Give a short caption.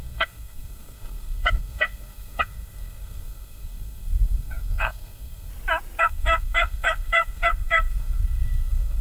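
Wild turkey yelps: a few single notes.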